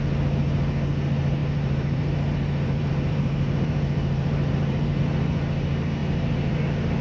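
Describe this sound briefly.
A heavy truck's diesel engine heard from inside the cab: a steady low drone that holds one pitch throughout, as the truck rolls slowly down a long mountain grade.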